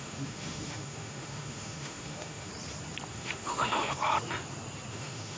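Steady outdoor background hiss, broken about three and a half seconds in by a short burst of animal calls.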